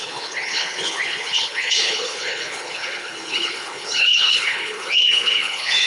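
Birds chirping and calling in the trees, with many short rising and falling notes overlapping, and two louder calls about four and five seconds in.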